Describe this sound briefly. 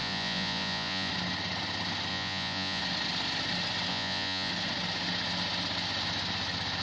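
Walk-behind concrete cutter running steadily, its engine humming while the blade cuts wet concrete with a hiss.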